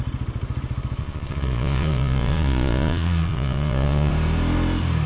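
Motorcycle engine running at low revs with an even pulse, then picking up about two seconds in, its pitch rising and falling twice as it pulls.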